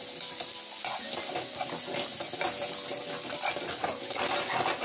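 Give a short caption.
A spatula stirring and scraping chickpea scramble and onions around a sizzling nonstick frying pan.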